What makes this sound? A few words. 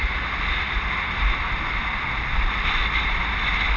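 wind noise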